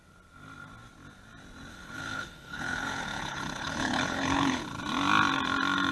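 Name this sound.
motorcycle engine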